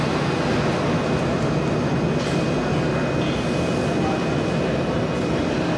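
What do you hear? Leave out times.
Jewelry laser welding machine running: a steady rushing hum with a faint high whine held throughout.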